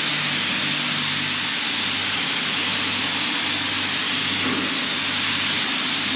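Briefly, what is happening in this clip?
High-pressure car wash wand spraying water onto a pickup truck's body and wheel, a steady loud hiss with a low hum underneath.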